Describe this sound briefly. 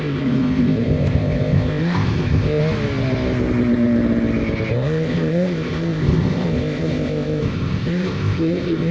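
Ski-Doo Summit 800 snowmobile's two-stroke engine under way, revving up and down in quick swells as the throttle is worked.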